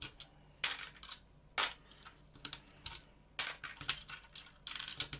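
Plastic keycaps being prised off a BBC Master keyboard with the edge of a key puller, each one coming away with a sharp click or snap, in an irregular string of clicks.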